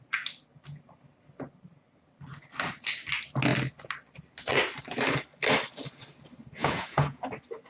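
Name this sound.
packaging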